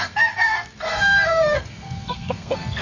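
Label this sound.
rooster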